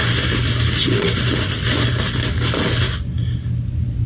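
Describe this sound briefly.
Packaging rustling and crinkling as a box of beard products is unpacked by hand, with a few small clicks.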